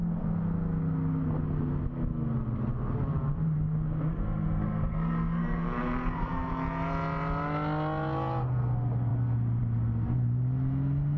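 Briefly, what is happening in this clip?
BMW E30 race car's straight-six engine heard from inside the stripped, caged cabin under hard racing.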